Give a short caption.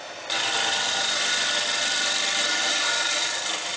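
Turning gouge cutting a spinning golden cypress (Monterey cypress) blank on a wood lathe: a continuous hissing, shaving cut.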